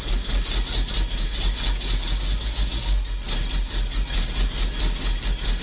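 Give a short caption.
1970 Ford F250's 360 cubic-inch V8 on a cold start.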